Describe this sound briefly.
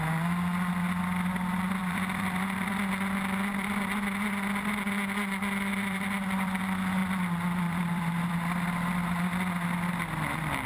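Single-cylinder 30cc two-stroke petrol engine of an RC racing catamaran, fitted with a tuned exhaust pipe, running flat out from right beside it, with water spray hissing off the hull.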